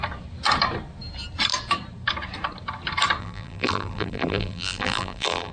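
Irregular metallic clicks and clinks, a few a second, of a wrench and metal parts being worked while a blower motor is fastened into a unit ventilator.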